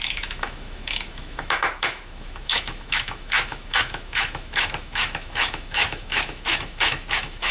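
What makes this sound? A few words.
ratchet screwdriver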